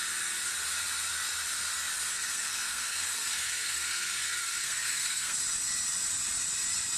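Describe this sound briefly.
Corded circular saw cutting through a thin concrete floor slab, running steadily under load with a continuous high whine and grinding.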